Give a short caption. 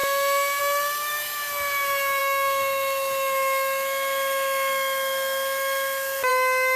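Handheld electric router running at high speed while cutting into the edge of a wooden tabletop: a loud, steady high whine whose pitch wavers briefly a few times.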